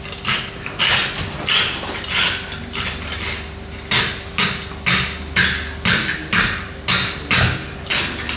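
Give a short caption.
A plastic straw stirred and jabbed through crushed ice in a glass mason jar.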